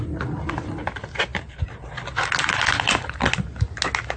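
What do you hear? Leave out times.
A small cardboard toy box being opened.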